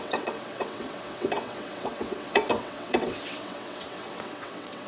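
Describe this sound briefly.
Large adjustable wrench clinking and knocking against a twisted steel mower-deck plate clamped in a bench vise, as the plate is levered to take the twist out. Scattered short metallic knocks and clinks, a few of them ringing briefly.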